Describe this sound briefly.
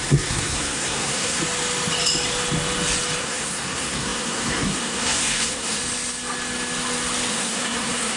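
Oxy-fuel cutting torch cutting through a steel pipe wall.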